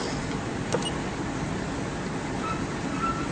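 Steady background noise, a hum and hiss, with a single sharp click about half a second in.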